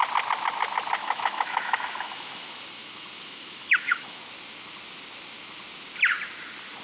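Bat echolocation calls made audible by a bat detector: a fast train of short chirps, about ten a second, that fades out about two seconds in. A close pair of falling chirps follows about halfway through, then one more near the end.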